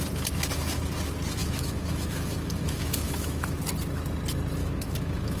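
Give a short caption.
Steady low hum inside a car's cabin, with scattered small clicks and crinkles from a paper sandwich wrapper and chewing.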